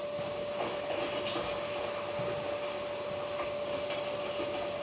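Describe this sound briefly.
Hotpoint front-loading washing machine turning its drum, the wet laundry tumbling inside with light knocks. A steady tone runs underneath.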